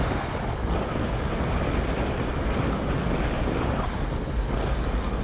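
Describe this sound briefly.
Wind buffeting the microphone while riding an electric all-terrain skateboard: a loud, steady rough rumble without a break.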